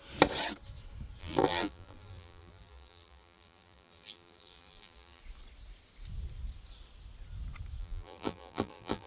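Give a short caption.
Chef's knife chopping through a lemon onto a wooden cutting board.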